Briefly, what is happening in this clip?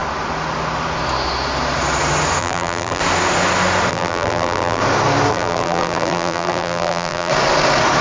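Car engine and road noise heard from inside a car driving through a road tunnel.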